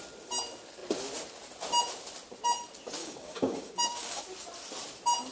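Supermarket checkout barcode scanner beeping five times at uneven intervals as items are scanned, with a few knocks and rustles of goods being handled in between.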